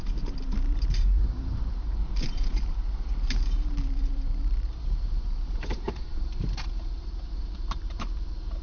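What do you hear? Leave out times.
Car interior noise while driving: a steady low engine and road rumble inside the cabin.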